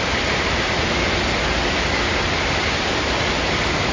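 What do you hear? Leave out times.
Manai Falls, a waterfall dropping down a gorge cliff into a river pool, pouring with a steady, unchanging rush of falling water.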